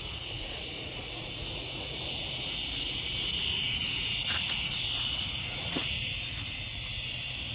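Dusk chorus of crickets and other insects, a steady high-pitched drone. A couple of short, faint clicks come past the middle.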